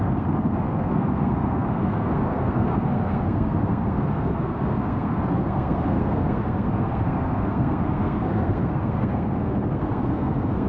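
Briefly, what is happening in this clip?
Steady road noise of a car cruising at freeway speed: tyre and engine hum, even and unbroken.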